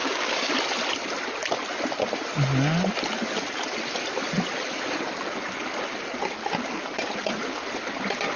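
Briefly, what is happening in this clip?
Steady rush of flowing water with scattered light knocks and clicks.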